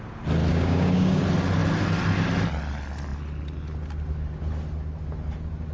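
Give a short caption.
A vehicle engine in a film soundtrack, running with a steady low drone.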